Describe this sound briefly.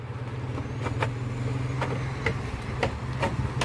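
Plastic case of a desktop UPS being handled and its top cover lifted off: scattered sharp clicks and knocks of plastic. Underneath is steady background noise.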